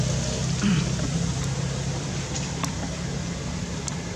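Low steady hum of an engine running, with two faint clicks in the second half.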